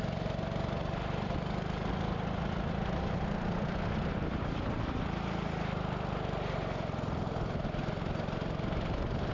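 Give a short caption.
Super kart engine running loud, its pitch rising and falling with the throttle.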